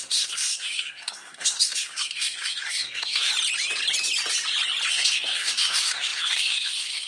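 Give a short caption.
A flock of caged budgerigars chattering and chirping continuously, with many rapid, overlapping high calls.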